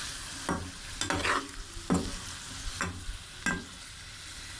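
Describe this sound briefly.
Marinated chicken pieces sizzling as they fry in hot oil in a metal pan, stirred with a spoon that scrapes and clinks against the pan again and again.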